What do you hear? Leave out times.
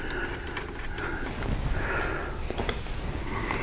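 Light metallic clicks and scrapes of a motorcycle handlebar clamp being set over the bars and its bolts turned in by hand.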